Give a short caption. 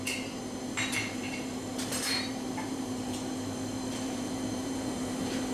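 Hand hammer striking hot steel on a steel anvil.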